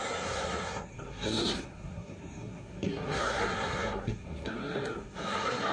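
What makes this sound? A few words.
breathing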